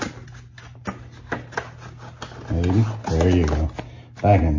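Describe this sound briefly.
Objects being handled: cardboard boxes and items picked up, moved and set down.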